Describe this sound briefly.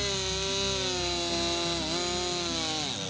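Stihl MS 261 C two-stroke chainsaw running at high revs while cutting through a log.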